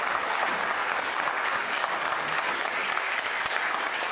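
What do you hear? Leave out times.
Audience applauding.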